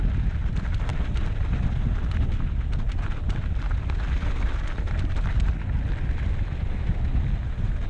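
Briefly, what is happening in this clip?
Wind buffeting the camera microphone over the crackle and rattle of a mountain bike rolling down loose, rocky dirt singletrack, with many small clicks and knocks from tyres and bike on the stones.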